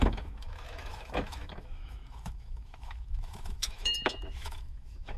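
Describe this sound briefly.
Irregular metal clinks, taps and scrapes of bolts and hardware being worked back into place while a car's rear differential is refitted.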